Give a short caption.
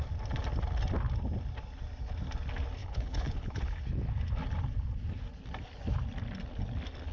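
Mountain bike rolling over a rocky dirt trail.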